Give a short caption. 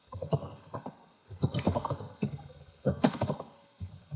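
Typing on a computer keyboard: several quick flurries of keystrokes with short pauses between them.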